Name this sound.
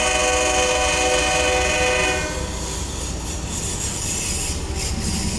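train horn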